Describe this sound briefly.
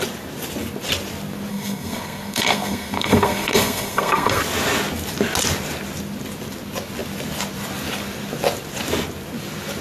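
Pen tips poking and dragging through thick green slime, giving irregular sharp clicks and crackles in short clusters, with quieter squishing between them.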